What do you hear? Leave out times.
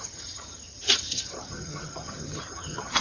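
Chickens clucking in the background, with occasional sharp knocks and snaps from a hand tool cutting and digging taro plants, over a steady high insect drone.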